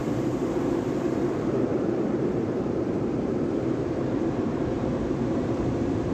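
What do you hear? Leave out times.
Sonny's automatic car wash tunnel equipment running steadily, heard from inside the car, with water spraying over the glass.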